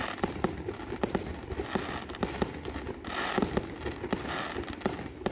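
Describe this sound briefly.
Large fireworks display.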